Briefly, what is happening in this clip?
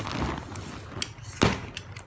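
Clear plastic film around a mattress topper crinkling as the wrapped topper is lifted and handled.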